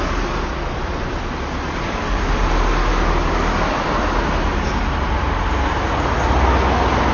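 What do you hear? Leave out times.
Busy city street traffic: a steady mix of car engines and tyre noise.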